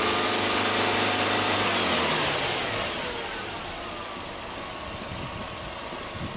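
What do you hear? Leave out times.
Subaru Legacy Touring Wagon 2.0GT's turbocharged flat-four engine held at raised revs in a free rev.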